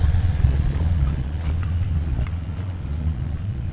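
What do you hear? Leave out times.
Street traffic.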